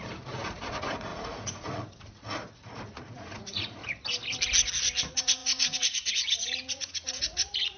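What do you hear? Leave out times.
A flock of budgerigars chattering: dense, continuous high chirps and warbles.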